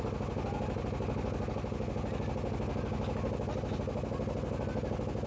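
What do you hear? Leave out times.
An engine running steadily at a constant speed, with an even, fast pulse and no change in pitch.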